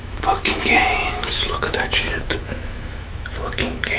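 A man talking quietly in a whisper.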